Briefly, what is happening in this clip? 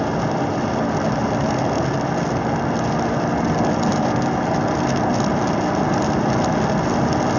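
2017 Camaro SS 1LE's 6.2-litre V8 running at mid revs under part throttle, heard from inside the cabin.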